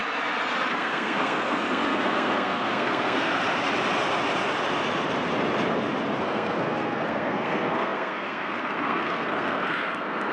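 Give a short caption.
Several Aermacchi MB-339 jet trainers passing low overhead: loud, steady jet noise from their Rolls-Royce Viper turbojets.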